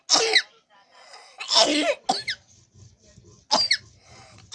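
A four-year-old boy's run of about six coughs. Each carries a high whistle that slides down in pitch, made by a toy whistle lodged in his lung. The longest and loudest cough comes about one and a half seconds in.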